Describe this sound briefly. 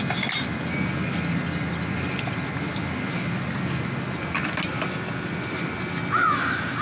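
A few sharp clicks from handling the well gear.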